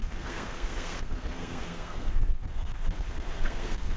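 Shallow sea surf washing in and out at the water's edge, with heavy wind buffeting on the microphone. A steady low engine drone runs underneath.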